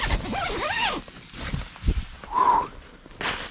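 A short laugh, then the zipper of an insulated tent's door being pulled open in a few rasping strokes.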